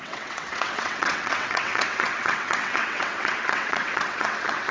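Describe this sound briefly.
Audience applauding.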